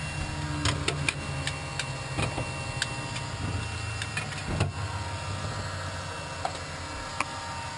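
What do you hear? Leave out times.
De Havilland Turbo Otter's turboprop engine and propeller running steadily at low power while the plane taxis, heard from inside the cockpit. Several sharp clicks and knocks from the cabin cut through the drone.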